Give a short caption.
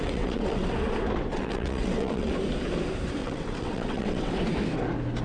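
Mountain bike riding down a packed-dirt trail: a steady rushing rumble of the tyres rolling over dirt and leaves, with the bike rattling and knocking over bumps.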